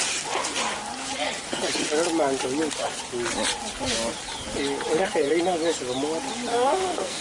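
Indistinct voices speaking in the background, in two stretches about two and four and a half seconds in, over a faint hiss.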